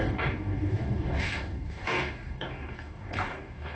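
Plastic Lego bricks clicking and knocking as they are handled and pressed together, a few separate clicks with the loudest about two seconds in.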